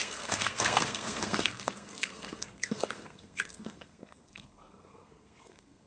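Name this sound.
potato chip chewing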